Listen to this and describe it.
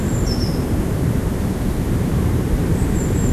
UK Deciduous Woodland in late Winter with wind through trees
Unprocessed wildtrack audio recorded with a Tascam DR-22WL with a Rycote softie on the ground in a woodland in North Somerset (Weston-super-Mare) in late winter. There was a strong wind in the canopy above, which was ebbing and flowing throughout the recording. Buds were just starting to burst on smaller tress and this was recorded at 11AM in the morning, during a lull while no visitors were walking through the area. The surrounding vegetation was mostly large beech trees, with undergrowth of ash and a very big holly bush, from which a European Robin (Erithacus rubecula) was singing. A pretty clean recording, if you're looking for something wind the sound of wind in it, but otherwise the wind is quite loud and might be distracting. A second version was recorded just after this, and is included in this same collection.